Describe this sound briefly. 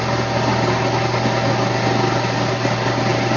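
Steady machine hum and hiss with a faint constant whine.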